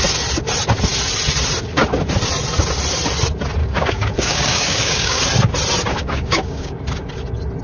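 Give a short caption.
A rusty steel license plate being scrubbed by hand in a tub of foamy liquid.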